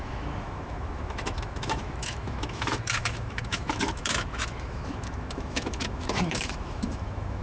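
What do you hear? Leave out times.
Irregular clinks, rattles and small knocks of loose objects being handled and gathered inside a truck cab.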